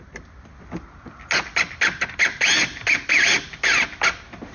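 Cordless drill-driver turning a floorboard screw in a run of short trigger bursts, its whine rising and falling in pitch with each burst.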